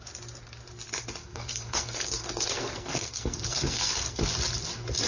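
Plastic wrapping crinkling and crackling as it is pulled off a sealed card booster box, with scattered taps and rustles from handling the box. The crinkling gets busier about one and a half seconds in.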